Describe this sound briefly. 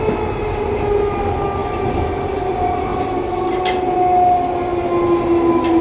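London Underground 1972 Stock tube car standing at a platform: its onboard equipment hums steadily, several tones sinking slowly in pitch, with a few faint clicks.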